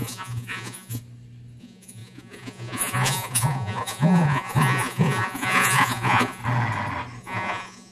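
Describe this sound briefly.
A Labrador and a Giant Schnauzer play-fighting.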